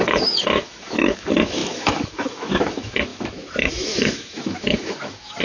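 Pigs grunting and squealing in a rapid, irregular run of short calls, impatient to be fed.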